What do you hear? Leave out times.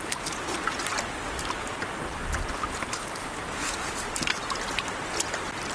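Water splashing and dripping as sluice box mats are rinsed in a plastic tub: water pours off a lifted mat back into the tub, and the mats are dunked and swished in muddy water. A steady rush of flowing water runs behind, with small splashes and drips scattered throughout.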